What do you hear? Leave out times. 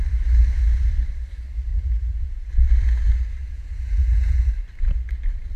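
Wind buffeting the microphone of an action camera on a moving snowboarder, a steady low rumble, with the hiss of the snowboard sliding over snow that swells at times.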